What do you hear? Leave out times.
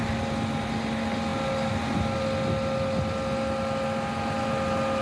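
JCB 3DX Plus backhoe loader's diesel engine running steadily while the backhoe arm's hydraulics work, lifting and lowering a concrete pipe on a strap, with a steady whine in several pitches over the engine.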